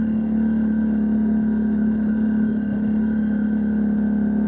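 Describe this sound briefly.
Can-Am Outlander ATV engine running at a steady speed while riding.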